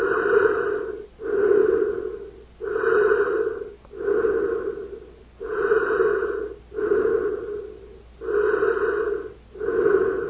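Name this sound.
breathing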